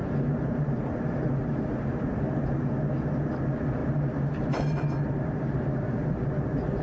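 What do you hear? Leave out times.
Inline skate wheels rolling over an asphalt path: a steady, loud rumble with a low drone.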